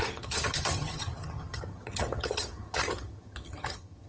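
Hands opening and handling a small soy milk drink pack: scattered sharp clicks and light plastic crinkles, a few per second at first and sparser later, with a louder knock right at the start.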